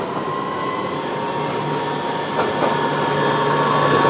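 AnsaldoBreda Sirio light-rail tram approaching along its track, getting steadily louder, with a steady high whine over a low hum.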